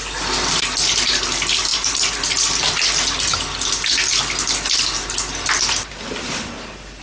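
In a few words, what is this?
sink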